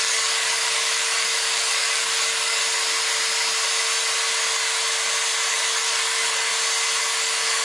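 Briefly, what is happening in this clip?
Hydraulic pump running steadily, feeding oil through the hose to a hydraulic cylinder whose ram is extending under test.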